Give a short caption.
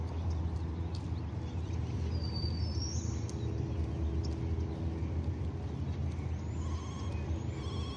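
Outdoor ambience: a steady low rumble with small birds calling over it, first a quick run of about ten repeated chirps.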